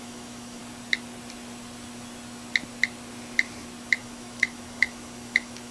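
iPhone on-screen keyboard key clicks as a word is typed: about eight short, sharp ticks at uneven spacing, one about half a second in and the rest coming quicker in the second half, over a faint steady hum.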